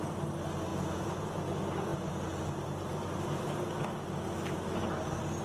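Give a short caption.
Liebherr R954C high-reach demolition excavator: its diesel engine runs loudly and steadily.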